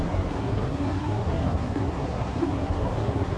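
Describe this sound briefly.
Waterfall: falling water rushing steadily, deep and full, with no letup.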